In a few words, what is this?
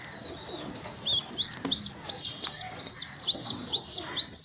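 pigeon squab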